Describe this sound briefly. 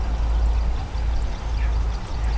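Birds calling.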